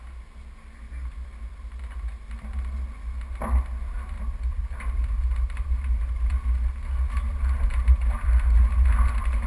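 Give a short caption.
Off-road 4x4 driving on a rough dirt track, heard from its bonnet: a low engine and road rumble that grows steadily louder as it picks up speed, with a few sharp knocks from the bumpy ground.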